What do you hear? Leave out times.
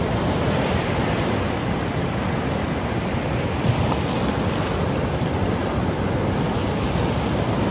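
Ocean surf washing onto a sandy beach as a steady rush, with wind on the microphone.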